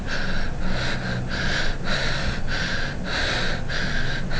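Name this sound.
breathing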